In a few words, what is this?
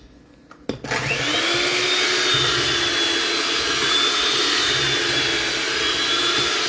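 hand mixer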